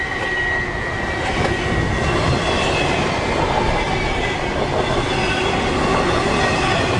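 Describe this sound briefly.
Double-stack intermodal freight cars rolling past, steel wheels squealing in several thin high tones over the rolling noise.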